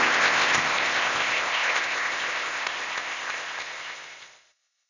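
Crowd applause dying away steadily and ending about four seconds in.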